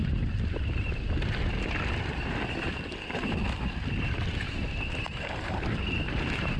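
Propain Tyee mountain bike rolling down a dirt trail: wind rumbling on the camera microphone over the tyres on dirt, with a steady high whine and a few sharp clicks from the bike, the clearest about three-quarters of the way through.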